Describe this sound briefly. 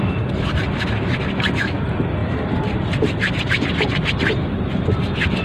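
Hands kneading and rolling a lump of M-seal two-part epoxy putty between the palms to mix its two parts: soft rubbing with scattered clusters of small clicks, over a steady low background rumble.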